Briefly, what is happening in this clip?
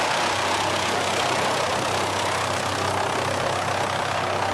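ASILVA DFR4-550s drum wood chipper running steadily with a low hum, chipping slabs and branch wood drawn in by its chain infeed conveyor and spiked feed roller.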